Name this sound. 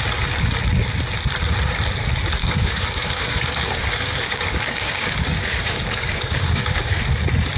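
wind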